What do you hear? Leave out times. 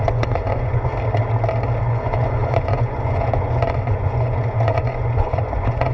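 Bicycle rolling along a wet paved path, heard through a seat-post-mounted GoPro: a steady loud rumble of road vibration with many small clicks and rattles.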